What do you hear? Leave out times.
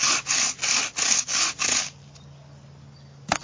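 Improvised bow saw cutting through a thick branch by hand.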